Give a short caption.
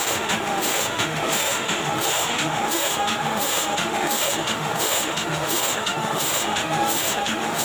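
Heidelberg GTO two-colour sheetfed offset printing press running at speed. Its rollers and sheet-transfer grippers make a steady mechanical clatter with a fast, even beat as sheets go through, over a steady hum.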